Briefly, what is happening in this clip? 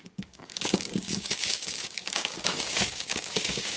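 Packaging of a box of Panini Flawless trading cards being handled and opened on a table: a run of knocks and taps.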